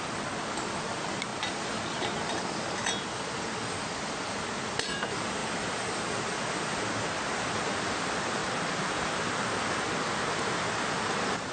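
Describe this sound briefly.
Steady rushing of a stream beside camp.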